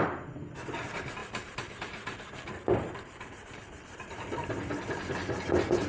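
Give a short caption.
Fine steel wool scrubbing a hazy, oxidised plastic headlight lens: a faint, continuous dry scratching, broken by a few knocks. It opens with a loud knock as a spray can is set down on the table.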